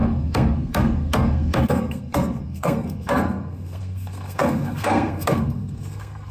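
Rubber mallet striking repeatedly to knock a new upper control arm into place on a truck's front suspension, about two blows a second in short runs with brief pauses between them.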